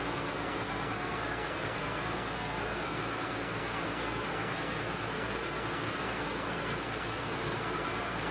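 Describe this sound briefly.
Heavy diesel truck engines running steadily at a truck-mounted crane at work.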